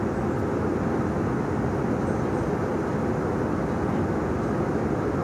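Steady cabin noise of a jet airliner in flight: engine and airflow noise heard from inside the cabin at a window seat, even and unchanging.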